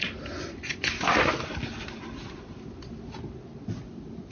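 A page of a picture book being turned: a short papery rustle about a second in, with a light click just before it.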